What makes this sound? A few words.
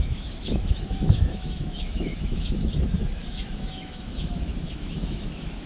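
wind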